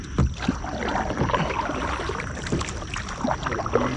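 Water splashing and dripping, with a few light knocks against the boat, as a caught bass is handled and let back into the lake.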